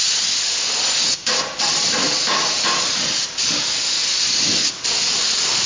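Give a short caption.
Compressed-air paint spray gun with a suction-feed cup hissing as paint is sprayed onto a sheet-metal panel. It runs in long bursts as the trigger is pulled and released.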